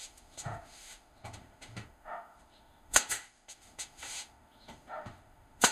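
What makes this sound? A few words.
nail gun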